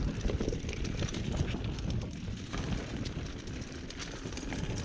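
Mountain bike riding over a dirt forest trail: a steady rumble of the tyres on the ground with many small clicks and rattles from the bike.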